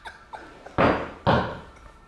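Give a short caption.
A man laughing in short breathy bursts.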